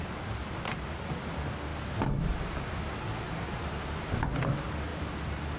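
A few short, sharp knocks and clicks from a Jeep Wrangler JK door being handled on its hinges: one about a second in, another around two seconds, and a close pair past the middle. A steady hiss runs underneath.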